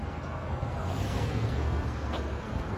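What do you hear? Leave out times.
Street traffic noise.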